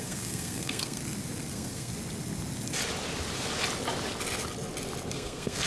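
Fire crackling and hissing in a small metal box stove under a wire grill grate, with a few sharp pops.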